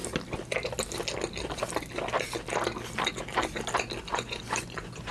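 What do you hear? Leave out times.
Close-miked chewing of instant black-bean-sauce noodles topped with spicy pepper tuna: a dense, irregular run of quick mouth clicks and bites.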